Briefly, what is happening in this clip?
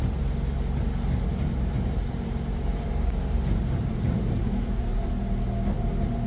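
Harbour ferry's diesel engine running steadily under way, a loud low drone heard from the open deck.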